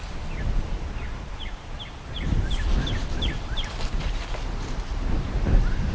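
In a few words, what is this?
bird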